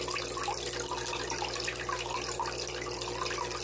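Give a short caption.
Water splashing and trickling into a goldfish tub pond, with many small irregular drips, over a steady low hum.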